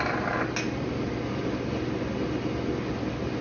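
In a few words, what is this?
cooking pot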